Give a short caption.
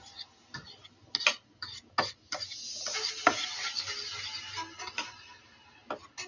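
Metal spoon stirring a thin flour-and-water batter in a bowl, scraping and clicking irregularly against the bowl's sides to work out lumps.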